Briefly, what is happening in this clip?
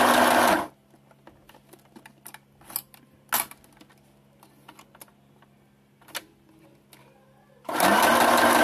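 Domestic electric sewing machine stitching fabric bias binding onto clear plastic in three runs, with a fast, even stitch rhythm.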